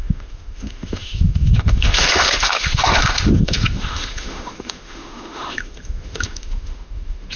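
A redfin perch thrashing at the water's surface beside a kayak, slapping and splashing in irregular bursts. The splashing is loudest about one and a half to three and a half seconds in and dies down, then comes again briefly near the end.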